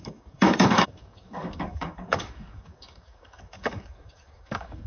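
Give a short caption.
Split firewood pieces being thrown onto a load of firewood in a pickup truck bed: a series of sharp wooden knocks and clunks, about eight of them.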